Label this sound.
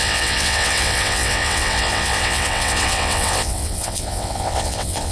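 frying egg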